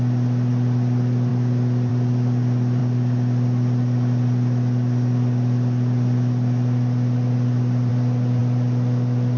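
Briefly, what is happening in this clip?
Light aircraft engine and propeller droning inside the cabin: a loud, constant low hum that keeps one unchanging pitch throughout.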